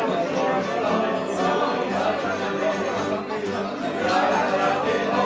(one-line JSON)
{"title": "Bratislava, Drevená dedina - Trampský večer - Tramp evening", "date": "2014-03-05 19:42:00", "description": "Every wednesday evening Bratislava‘s Tramps are gathering in some of the few remaining long standing pubs to celebrate their tradition, drinking and singing together.", "latitude": "48.16", "longitude": "17.11", "timezone": "Europe/Bratislava"}